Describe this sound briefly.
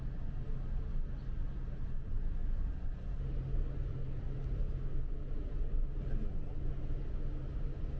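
Tour coach running along the road, heard inside the cabin: a steady low engine drone with road rumble.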